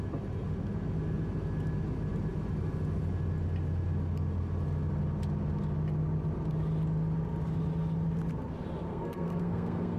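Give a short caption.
Tour bus engine and road noise heard inside the moving bus, a steady low drone whose pitch shifts up and down a few times as the engine speed changes.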